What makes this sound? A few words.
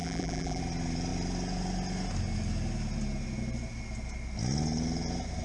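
car engine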